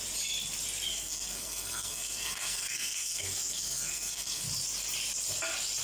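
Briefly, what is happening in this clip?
Tamarind fish curry bubbling at a boil in a clay pot, a steady fizz with many small pops, as pieces of sea catfish are dropped in, with a few soft knocks.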